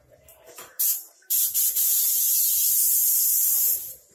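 A spray hissing close by: a short spurt about a second in, then a long steady spray of about two and a half seconds that stops suddenly.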